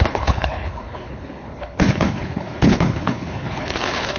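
Aerial firework shells bursting in quick succession: about seven sharp bangs, a pair just after the start and a cluster of five in the middle, followed by a crackling hiss near the end.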